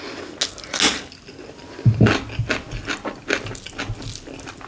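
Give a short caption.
A person chewing rice and egg curry, with many short wet mouth clicks and smacks.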